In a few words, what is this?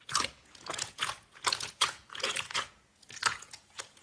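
slime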